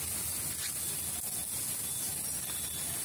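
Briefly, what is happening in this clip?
Wood fire crackling under raw pork on a grill grate, with a steady hiss of rain and scattered pops.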